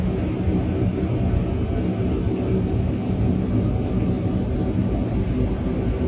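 Steady low rumbling ambient drone with several faint held tones: a 'sound of space' track, presented as electromagnetic signals converted into audible sound.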